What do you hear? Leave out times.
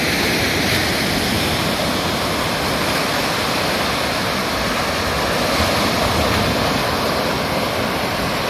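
Small sea waves breaking and washing over rocks along the shore: a steady rush of surf that swells and eases slowly.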